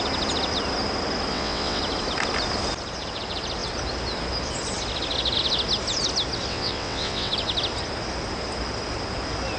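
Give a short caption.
Open-air ambience of birds chirping in repeated quick trills over a steady, high insect drone.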